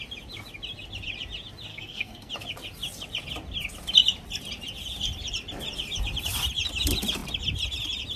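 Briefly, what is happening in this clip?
A group of barred Plymouth Rock chicks peeping nonstop, many quick high chirps overlapping.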